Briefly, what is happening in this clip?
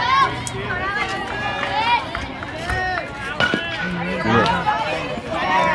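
Several high voices of players and spectators calling and shouting from around a youth baseball field, overlapping and indistinct.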